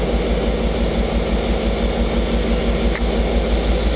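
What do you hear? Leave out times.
NMBS class 62 diesel locomotive's two-stroke V12 engine running steadily at low power as the locomotive creeps slowly past with its ballast train.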